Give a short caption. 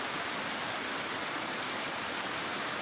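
Waterfall on a mountain stream pouring over rock ledges: a steady, loud rush of falling water.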